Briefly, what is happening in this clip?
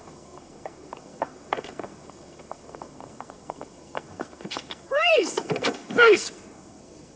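Car engine revving hard with repeated tyre squeals as the car is driven fast and swerves.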